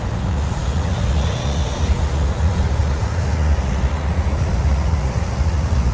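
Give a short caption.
Steady low rumble of wind buffeting the microphone.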